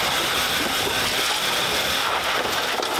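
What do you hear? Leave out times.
Land Rover Discovery's engine working under load as it crawls up a steep, loose rocky climb, with tyres crunching and scrabbling over rock and gravel.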